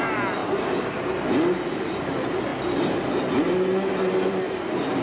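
Engines revving up and down over a steady noisy din, with one engine note held steady for about a second near the end.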